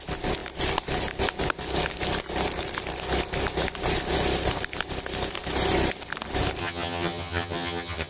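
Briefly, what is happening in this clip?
Crackling wind and rain noise on the microphone of a camera riding on a moving motorcycle in light rain, over a faint steady hum from the motorcycle.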